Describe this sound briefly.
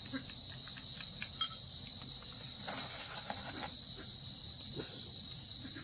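Steady, shrill chorus of insects droning without a break, with a few faint scattered knocks and taps.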